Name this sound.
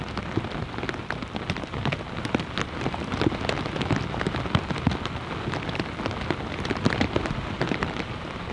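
turkey call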